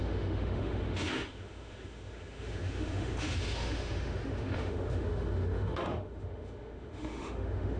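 Toilet of a Long Island Rail Road M7 railcar flushing in two cycles. Each is a rush of rinse water into the steel bowl, cut off by a sharp whoosh: the first about a second in, the second about six seconds in. A steady low rumble from the train runs underneath.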